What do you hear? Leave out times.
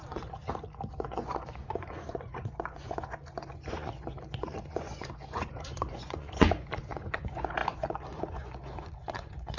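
English springer spaniel mother licking and chewing at a newborn puppy and its birth sac: a rapid run of wet smacking, lapping and chewing sounds.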